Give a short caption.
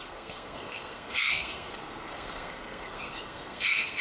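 Ratchet-tailed treepie calling.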